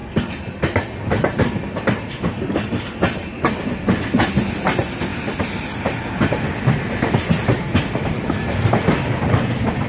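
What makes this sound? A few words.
train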